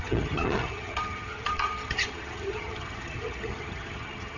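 A spoon and a stainless bowl knocking and clinking against each other and the wok as fish pieces are scraped into the pan, several short metallic clinks with a brief ring in the first couple of seconds, then soft stirring in the broth.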